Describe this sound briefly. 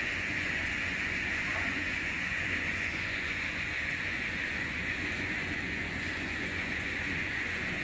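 Multi-blade rip saw line running in a wood-processing factory: a steady high whine over a low rumble, with a few knocks of timber on the machine.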